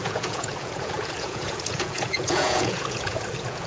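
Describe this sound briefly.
Steady water and wind noise aboard a small sailboat under way.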